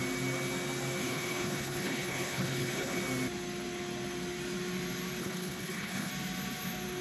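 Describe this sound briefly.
A DeWalt random orbital sander sands a wooden game board with a dust-collection vacuum running, a loud, steady whir.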